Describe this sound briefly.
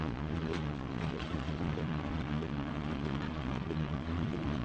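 Case IH Farmall 115C tractor's diesel engine and a Welger AP530 small square baler running steadily while baling hay.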